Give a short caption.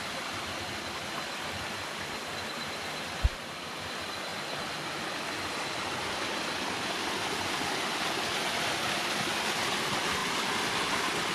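Small waterfall splashing over rocks.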